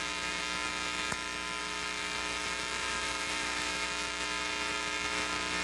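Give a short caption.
Steady electrical mains hum with a buzz of many overtones from the sound system, while a clip-on microphone is being fitted.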